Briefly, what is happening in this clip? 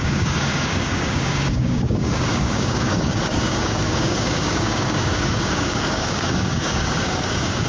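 Off-road 4x4 engines running at low speed on a dirt track.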